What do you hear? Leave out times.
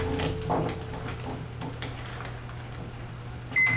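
Koizumi microwave oven.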